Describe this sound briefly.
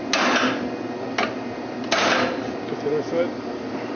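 Hammer blows on a steel bar set in a GM control arm's bushing bore, beating the old bushing shell out.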